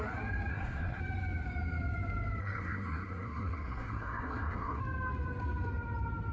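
Fire engine siren on FDNY Engine 38: one long tone that rises briefly near the start, then winds slowly down in pitch. A steady horn blast ends just as it begins.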